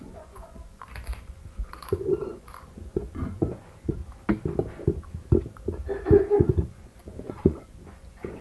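A child chewing and biting food close to the microphone, with irregular small clicks and crunches, and a spoon now and then clinking and scraping on a ceramic plate of fried rice.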